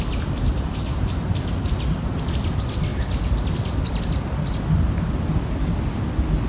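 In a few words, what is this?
bird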